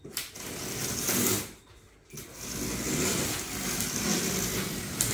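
Box cutter slicing through cardboard and packing tape along a box seam: two long cuts with a short pause between them, the second the longer.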